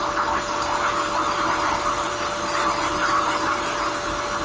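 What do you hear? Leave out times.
Drill press spinning a small sanding drum while a briar pipe bowl is pressed against it and sanded: a steady motor tone under a rasping sanding noise.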